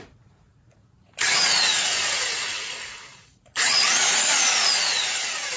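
Bauer corded impact wrench run in two bursts of about two seconds each, each loudest at the start and fading, with a whine falling in pitch. It is spinning the scooter's clutch nut without breaking it loose, because the rear wheel is not locked to hold the clutch.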